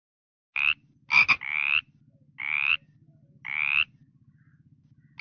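A frog calling in a series of short, high croaks about a second apart, each rising a little in pitch, starting about half a second in.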